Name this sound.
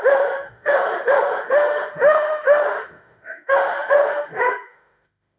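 dog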